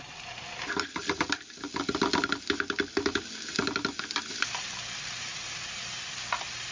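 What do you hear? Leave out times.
A run of sharp, uneven knocks of a knife chopping on a cutting board.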